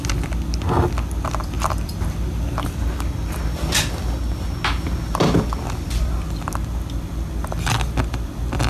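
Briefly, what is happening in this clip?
Savannah monitor lizard eating raw egg from a bowl: irregular wet smacks and jaw snaps as it laps and bites at the egg, a few louder than the rest.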